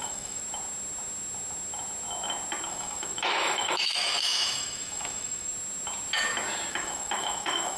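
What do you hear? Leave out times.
Metal clinking and ticking from a lathe's steel change gears and a wrench on their studs as a gear is fitted and its backlash set.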